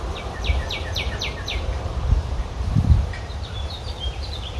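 Northern cardinal singing: a run of about six quick downslurred whistles about half a second in, then a shorter, higher, choppier phrase of notes past the middle. A steady low rumble runs underneath, with a soft thump a little past halfway.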